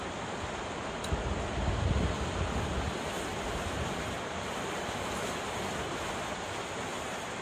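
Sea surf washing and breaking against rocks along a rocky shore, a steady roar of water noise. A louder low rumble swells about a second in and lasts around a second and a half.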